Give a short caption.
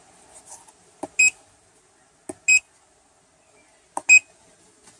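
Handheld MaxiDiag Elite OBD scan tool beeping as its buttons are pressed: about eleven short, high beeps at irregular intervals.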